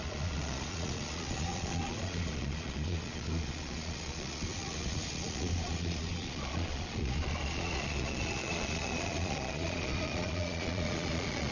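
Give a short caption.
Tobu 9050 series electric commuter train passing close by: a steady heavy rumble of wheels on the rails with scattered knocks.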